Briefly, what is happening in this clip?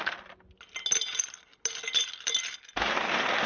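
Ice cubes being grabbed by hand from a freezer ice bin, with two loud rattling clatters of ice, and cubes clinking sharply as they drop into a glass jar.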